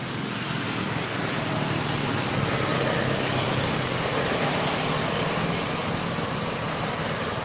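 Steady rumble of distant road traffic, growing louder to its peak around the middle and easing off toward the end.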